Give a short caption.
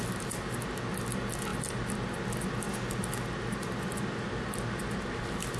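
Small hand ratchet clicking and its socket clinking on metal as the bolts on a Hydra-Cell pump head are snugged down one after another: light, irregular clicks.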